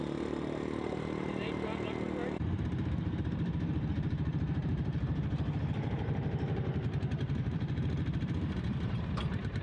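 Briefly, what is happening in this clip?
Vehicle engines running at a steady idle, the note changing abruptly a few times.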